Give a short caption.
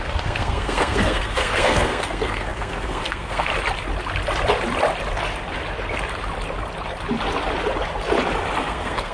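Seawater sloshing and lapping among concrete tetrapods, with wind gusting on the microphone.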